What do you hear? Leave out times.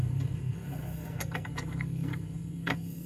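Irregular metallic clicks, knocks and ratchety clunks from hand work on a van's clutch hydraulics, over a steady low hum.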